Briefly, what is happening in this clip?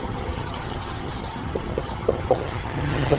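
Marker pen writing on a whiteboard.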